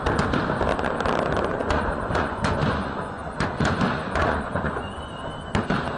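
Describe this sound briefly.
Large aerial fireworks shells bursting in a dense barrage.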